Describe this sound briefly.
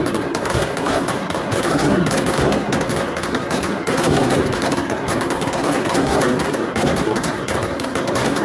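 A long string of firecrackers going off in a rapid, unbroken rattle of bangs.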